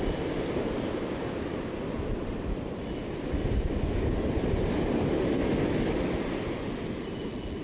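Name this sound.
ocean waves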